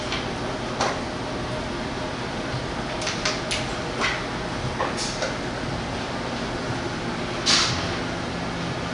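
Scattered small clicks and taps from a keychain amplifier board, its wires and a 9-volt battery snap being handled and connected. The sharpest click comes about seven and a half seconds in, over a steady low room hum.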